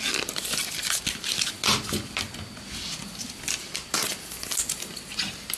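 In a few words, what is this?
card pack wrapper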